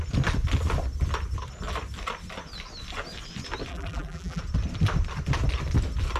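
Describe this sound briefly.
Hoofbeats of a young colt trotting and running in a circle, a quick, uneven stream of knocks. Two stretches of deep low rumble come and go under them.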